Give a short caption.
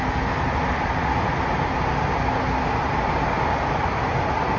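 Toei 6500 series subway car running through a tunnel, heard from inside the car: a steady rumble and roar of the train in motion, with a faint on-and-off low hum.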